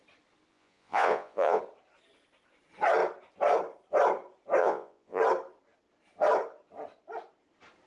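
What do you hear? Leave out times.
A dog barking again and again, in single barks and quick runs of two to four.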